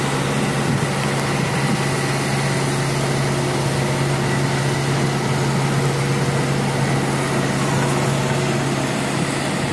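Steady machinery drone from a construction site, a constant low hum that holds unchanged, over a wash of site and traffic noise.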